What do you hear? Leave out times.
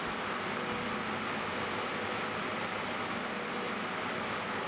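Steady machine whir and hum with a few constant tones, the running machinery of a caged-duck fattening shed.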